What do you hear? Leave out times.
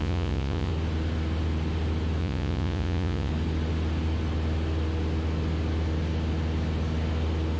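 Cessna 172RG Cutlass's four-cylinder Lycoming engine and propeller running steadily in cruise, heard inside the cabin as an unchanging low hum under an even rushing hiss.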